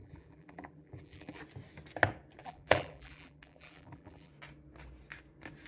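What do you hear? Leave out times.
Plastic back cover of a Lenovo Z51 laptop being pressed into place by hand: irregular sharp clicks and snaps as its clips seat.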